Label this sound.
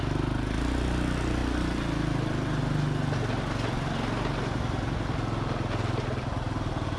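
motor scooter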